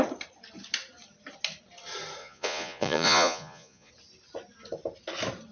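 Light clicks and taps of clear acrylic stamps and cardstock being handled on a cutting mat, with a louder short burst of rough noise a little past halfway through.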